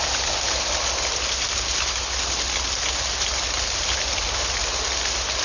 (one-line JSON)
{"title": "aspen tree, Vyzuonos, Lithuania", "date": "2019-09-23 16:10:00", "description": "small microphones in the branches of shivering aspen tree", "latitude": "55.58", "longitude": "25.47", "altitude": "111", "timezone": "Europe/Vilnius"}